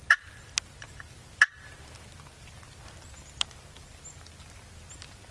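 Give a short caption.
Turkey calling.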